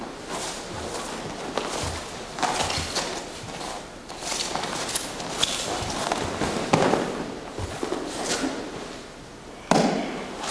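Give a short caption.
Aikido partner taken down onto a training mat and pinned.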